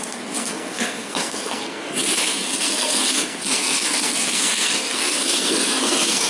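Plastic bubble wrap crinkling and rustling as hands push and handle wrapped items, with scattered crackles; it gets louder a little under two and a half seconds in.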